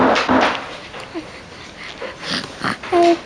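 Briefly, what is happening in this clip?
A three-month-old baby making breathy, spitty bubble noises.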